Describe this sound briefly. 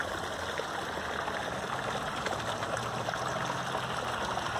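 Steady rush of running water, hot-spring water flowing and trickling into a soaking pool.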